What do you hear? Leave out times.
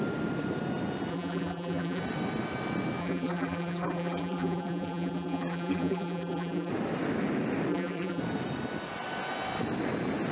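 Sur Ron electric dirt bike's motor and drivetrain whining under way.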